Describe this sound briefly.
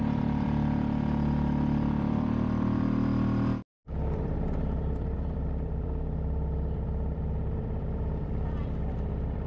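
Suzuki 2.5 hp single-cylinder four-stroke outboard motor running steadily under way, pushing a small boat along. It is broken by three brief dropouts.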